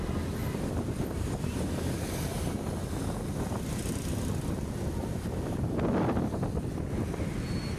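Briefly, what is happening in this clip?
Road traffic noise heard from a moving vehicle, with wind rumbling on the microphone.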